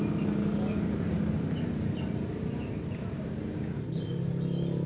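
Steady drone of a vehicle engine running in the background, with a few faint chirps above it.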